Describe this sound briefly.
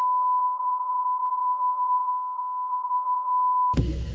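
A censor bleep.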